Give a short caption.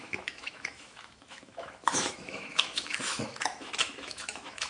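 Close-up eating sounds of a person chewing sticky instant noodles: irregular wet smacks and clicks from the mouth, with a few louder bites.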